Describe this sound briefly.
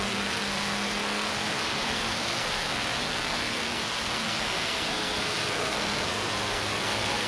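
Motor and propeller of a Multiplex EasyCub RC model plane, recorded by the camera on board: a loud, distorted buzz buried in wind rush. Its pitch shifts several times as the throttle changes.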